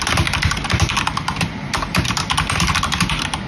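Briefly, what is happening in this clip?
Fast typing on a Corsair K70 Rapidfire mechanical keyboard with linear Cherry MX Speed Silver switches.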